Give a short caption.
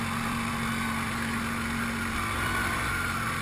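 ATV engine running steadily while the quad drives through flood water on a dirt track, water splashing around the wheels.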